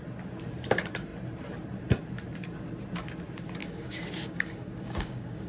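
Cards and packaging being handled: a few light clicks and taps, the sharpest about two seconds in, and a brief rustle near the end.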